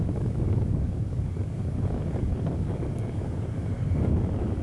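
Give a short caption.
Low, steady rumble of the Boeing 747 Shuttle Carrier Aircraft's four jet engines as it rolls out on the runway just after touchdown, with a faint high turbine whine over it. Wind buffets the microphone.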